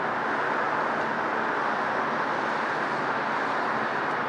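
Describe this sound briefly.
Steady rush of distant road traffic, an even wash of tyre and engine noise with no single vehicle standing out.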